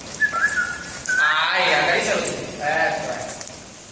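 A short held whistle, then a long wordless vocal call and a shorter second one, given as voice cues to a horse being lunged.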